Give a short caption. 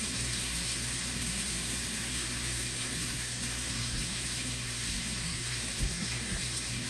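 Bacon pieces sizzling steadily as they fry in a nonstick skillet, over a steady low hum.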